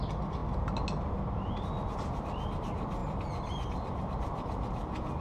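Flathead screwdriver scraping and a scrubber rubbing caked grease off a brake pad bracket, as a run of short scratchy ticks. Under it runs a steady low background rumble, and a few short bird chirps come through several times.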